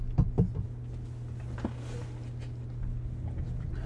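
Tabletop handling noise of trading-card packs and boxes: a few light knocks and clicks, with a brief rustle about two seconds in, over a steady low hum.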